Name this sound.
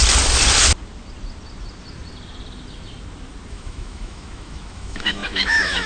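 gull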